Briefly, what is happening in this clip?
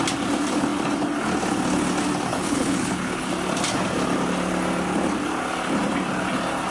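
Industrial drum wood chipper with a chain-plate infeed conveyor running steadily, with a scatter of sharp clicks over the machine's hum.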